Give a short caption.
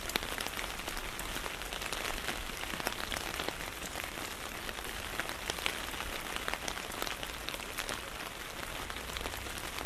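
Gentle rain falling on an umbrella and the wet street, a steady patter dense with small drop taps.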